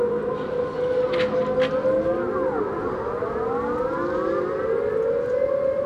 Binckhorst - Luchtalarm Test Dec 2011
Monthly Dutch sirens test in the industrial area of Binckhorst. Binaural recording.
Binckhorst Mapping Project